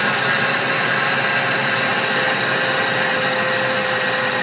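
Ford E-150 engine running with a steady whine from the serpentine belt drive, several high steady tones over a loud mechanical hum. The whine sounds like a power steering pump but comes from worn ball bearings in the idler and tensioner pulleys.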